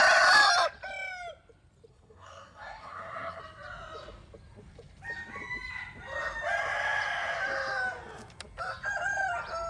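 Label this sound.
rooster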